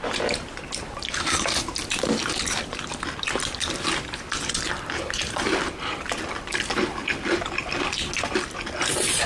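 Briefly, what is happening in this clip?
Close-up eating sounds of people biting and chewing crispy bagnet, deep-fried pork belly, by hand: a steady run of short crunches and wet chewing clicks.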